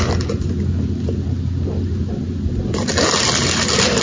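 A small clear plastic bag crinkling as it is handled, mostly quiet for the first three seconds, then crinkling more from about three seconds in.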